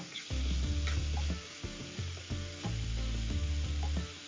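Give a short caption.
Tilapia pieces in curry paste sizzling as they are stir-fried in a nonstick wok, with a metal spatula scraping and tapping against the pan now and then.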